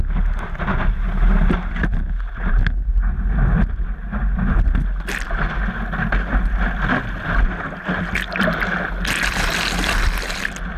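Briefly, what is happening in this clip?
Wind buffeting the microphone over a steady rush of water along a stand-up paddleboard's hull as it runs downwind through chop.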